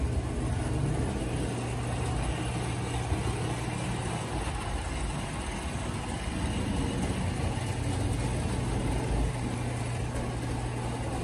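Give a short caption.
Lionel standard gauge toy train running on tinplate track.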